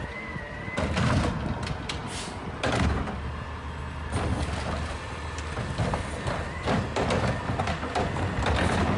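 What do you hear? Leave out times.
Front-loading garbage truck with a Curotto Can automated arm working at the curb: repeated bangs and clanks of carts and the can, with the engine revving in rising whines as the hydraulics work.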